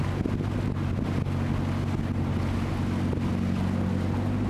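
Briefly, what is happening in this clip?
A motorboat's engine running steadily as the boat travels along a canal.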